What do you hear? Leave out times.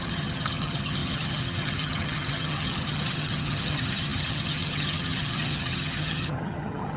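Flexwing microlight trike's engine and propeller running steadily, the drone changing in pitch at each of several cuts.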